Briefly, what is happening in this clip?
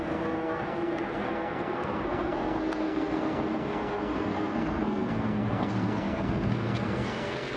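Race car engines passing one after another in a continuous stream, several engines overlapping, each pitch rising and falling as a car comes and goes.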